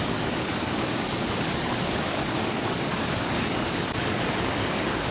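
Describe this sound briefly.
Heavy downpour: a dense, steady hiss of rain pouring onto a flooded street, with rainwater running over the pavement.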